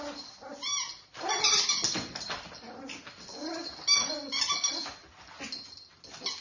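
Pacifier-shaped squeaky toy squeaking in quick bunches as a Yorkshire terrier puppy plays with it, mixed with the puppy's small growls and whines. The sounds thin out and grow quieter near the end.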